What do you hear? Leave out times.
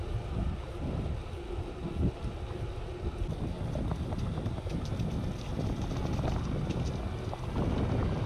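Wind buffeting the microphone of a chest-mounted GoPro on a moving mountain bike, a steady low rumble mixed with road and tyre noise.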